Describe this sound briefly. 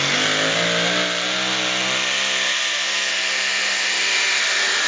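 Supercharged Hemi V8 of a super modified four-wheel-drive Dodge pulling truck running flat out under load as it drags the pulling sled.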